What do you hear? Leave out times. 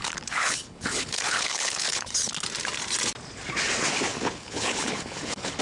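Nylon stuff sacks and fabric rustling and crinkling in irregular bursts as camping gear is stuffed and packed into a backpack.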